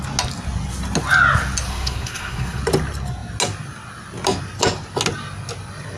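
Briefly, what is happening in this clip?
Sharp metal clicks and taps of a box spanner and flywheel holder working the flywheel nut of a scooter.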